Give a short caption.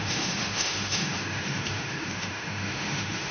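A plastic glove crinkling and moist mince filling squishing as hands pack it into a slit bitter gourd, very close to the microphone: a steady hiss full of small crackles.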